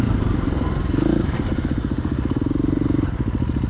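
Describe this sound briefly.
KTM dirt bike engine running as the bike rolls along a dirt road and slows, its pitch shifting with the throttle.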